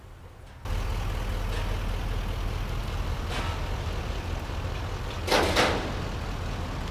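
Tow vehicle's engine running with a steady low rumble that comes in suddenly about a second in, with one brief hiss a little past the middle.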